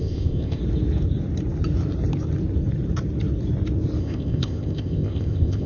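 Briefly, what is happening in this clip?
Chopsticks clicking now and then against ceramic bowls during eating, a scatter of short sharp taps over a steady low rumble.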